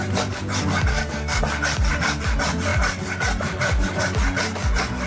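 20-inch Hasston Prohex hand saw rip-cutting a wooden block along the grain, rasping back and forth in quick, even strokes.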